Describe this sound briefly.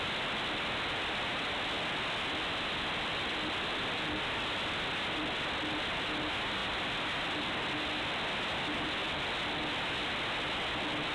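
Loud, steady rushing of airflow over a wing-mounted camera's microphone in flight, with a faint steady hum that fades in and out underneath.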